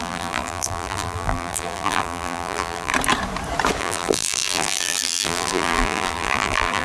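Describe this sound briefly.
Hands handling opened freshwater pearl mussels.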